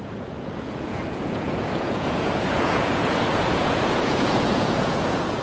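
Rushing wash of waves: a steady surf sound that fades in, swells through the middle and fades away near the end.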